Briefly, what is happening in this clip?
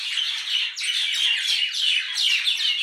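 Dense chorus of many small birds chirping and squawking at once, a continuous busy chatter.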